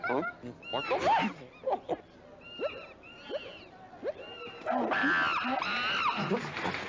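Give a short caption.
Chimpanzee calling.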